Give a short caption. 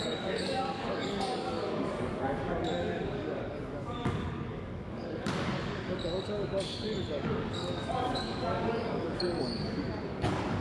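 Basketball bouncing on a hardwood court, repeated sharp bounces with short high squeaks, echoing in a large gym.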